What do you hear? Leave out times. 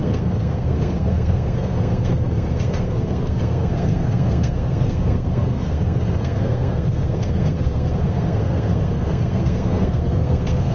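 Diesel locomotive DSA 273 running steadily, heard from inside its cab: a loud low engine rumble with frequent clicks and rattles of the wheels on the track.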